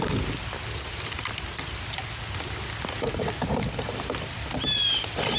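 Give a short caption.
Lego bricks being handled: scattered clicks, clatters and knocks as the plastic bricks are picked up, pressed together and set down on cardboard.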